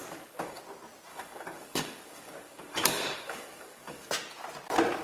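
Interior door trim panel of a 2001 VW Passat being pulled out and lifted off the door. Its plastic panel and freed clips give about five sharp clicks and knocks spread over several seconds, between softer handling noise.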